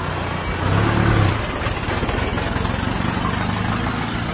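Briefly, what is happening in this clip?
Road traffic passing close by: vehicle engines running with tyre and road noise as a pickup truck drives past.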